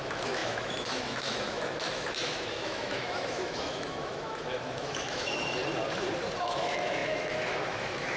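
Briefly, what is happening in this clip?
Celluloid table tennis balls clicking sharply against bats and tables in quick rallies, over a constant background murmur of voices.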